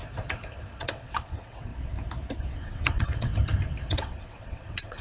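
Computer keyboard typing: short key clicks in irregular runs, with brief pauses between them.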